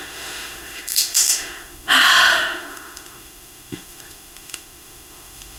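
Cooked Dungeness crab shell being cracked and picked apart by hand: a few sharp snaps, then a louder, longer crackling rush about two seconds in that fades out.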